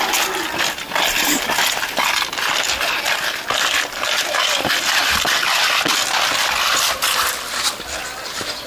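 Voices with a scatter of short, sharp cracks and clicks; the two loudest cracks come about five and six seconds in.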